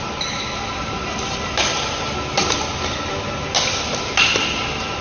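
Badminton rackets striking a shuttlecock in a rally: about five short, sharp cracks a second or so apart, over a steady low hum.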